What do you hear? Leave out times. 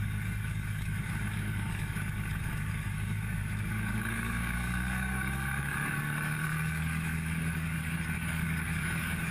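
Motorcycle engine heard from the bike itself at track speed, with wind rush over the microphone.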